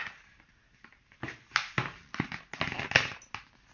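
A plastic-wrapped food tray pack handled and turned over in the hands: one click at the start, then a run of irregular sharp crinkles and clicks of the plastic from about one and a half seconds in.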